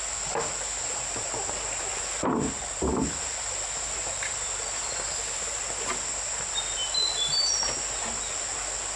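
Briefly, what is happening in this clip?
Insects buzzing steadily at a high pitch, with bird chirps and scattered sharp knocks and taps.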